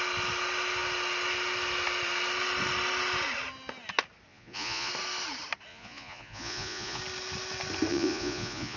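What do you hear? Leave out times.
Electric motors of a Huina remote-control toy excavator whining steadily as the arm and bucket move, cutting out briefly a few times.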